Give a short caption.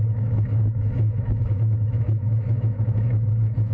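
Loud, steady low rumble of wind and road vibration on a handlebar-mounted GoPro Hero 2 as the bicycle rides on wet city streets.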